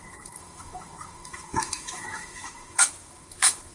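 White plastic case of a DIN-rail energy meter being pressed back together, with faint handling scrapes and then two sharp plastic clicks about half a second apart near the end as the front cover seats.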